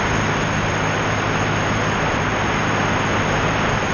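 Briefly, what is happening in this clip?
Light aircraft in cruise flight: a steady low engine and propeller drone under a loud rush of airflow over an outside-mounted microphone.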